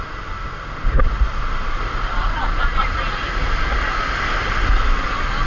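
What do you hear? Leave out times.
Round river-rapids raft riding the water channel.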